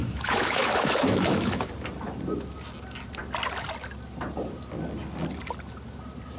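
Handling noise from a spinning rod and reel: a louder rustle lasting about two seconds just after the start, then scattered small clicks and knocks as line and reel are worked by hand.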